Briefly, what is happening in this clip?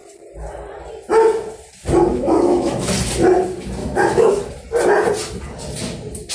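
Dogs barking in a shelter kennel, in repeated bursts with short pauses between them.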